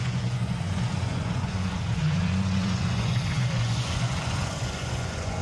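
Several demolition derby stock car engines running together in a loud, steady mass of sound, with one engine revving up about two seconds in.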